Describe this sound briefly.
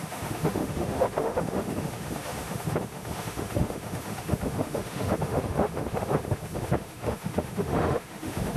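A boat engine running steadily.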